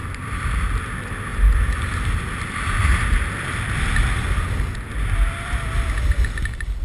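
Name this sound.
wind noise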